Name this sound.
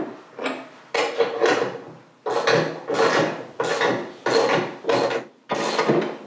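hand tool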